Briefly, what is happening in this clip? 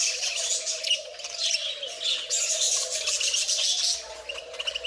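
A flock of budgerigars chattering and chirping continuously, many birds calling over one another.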